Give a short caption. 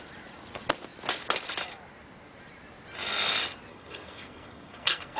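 BMX bike on concrete: sharp metallic clicks and knocks.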